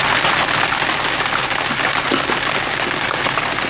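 Pouring rain hitting the roof of a Jeep, heard from inside the cab: a dense hiss full of many separate sharp taps of drops.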